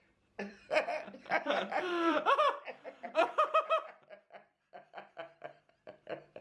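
A woman laughing with her lips held wide open by a cheek-retractor mouthpiece, in bursts of wavering, gliding pitch and quick pulses, followed by a few faint clicks.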